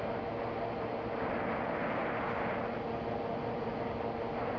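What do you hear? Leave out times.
A small aircraft's propeller motor drones steadily from a camera mounted on the plane, with wind rushing past.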